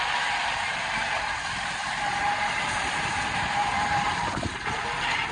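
Off-road vehicle driving along a muddy dirt track: steady road and tyre noise with a short knock about two-thirds of the way through.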